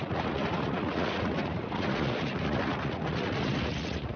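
Loud wind rushing over a phone's microphone held out of a moving train's window, with the train's running rumble on the track underneath.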